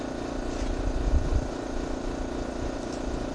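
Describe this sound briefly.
Steady mechanical hum of a running motor, with a few sharp clicks and a short low rumble late on as the coffee maker is handled.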